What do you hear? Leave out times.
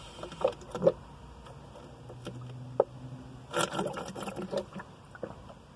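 A man gulping sweet tea straight from the bottle.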